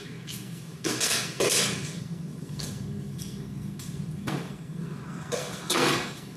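Household handling noises: a few short knocks and scrapes, the loudest about six seconds in, over a low steady hum.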